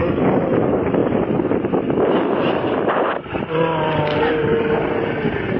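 Motor scooter on the move, its engine mixed with a dense rush of wind and road noise. The rush dips briefly a little past halfway, then a steadier droning tone takes over.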